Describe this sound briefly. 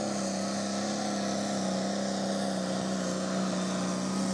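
Modified International Harvester pulling tractor's engine running flat out under full load as it drags a weight-transfer sled. It holds one steady high pitch with a slight waver throughout.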